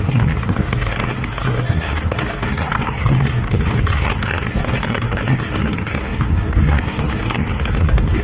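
Rain falling steadily, a dense fine crackle of many small drops, over a low rumble.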